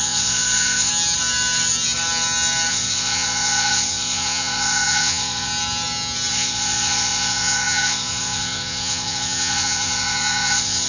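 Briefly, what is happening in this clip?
Braun Series 9 electric foil shaver running against the face, a steady buzz as he shaves the jaw and chin.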